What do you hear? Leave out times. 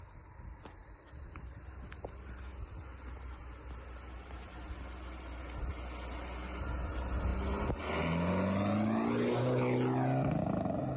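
Crickets chirping steadily while a straight-piped VW Golf 4 1.9 TDI four-cylinder turbodiesel drives on the lane.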